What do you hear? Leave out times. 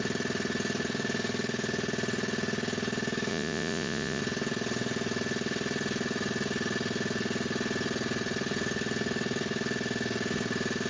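Small boat engine running steadily at an even speed: a constant drone with a steady high whine above it.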